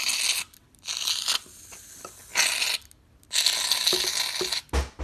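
Aerosol shaving-cream can spraying foam in four hissing, sputtering bursts, the last one the longest; a few low bumps follow near the end.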